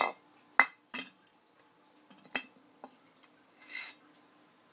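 A steel straight-pipe high-flow catalytic converter for a Honda Civic EG being handled and turned over on a tile floor: about half a dozen sharp metal clinks and knocks from the pipe and its bolted flanges, then a short scrape near the end.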